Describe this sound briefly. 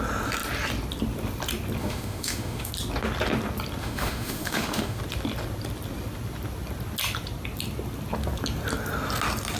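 Close-up eating sounds of a person chewing and biting through goat trotters (mutton paya) in gravy with rice: irregular wet smacks and clicks of the mouth, with now and then a crunch.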